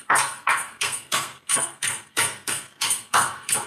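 Stone pestle pounding soaked Byadgi red chillies in a stone mortar, a steady rhythm of about three strikes a second.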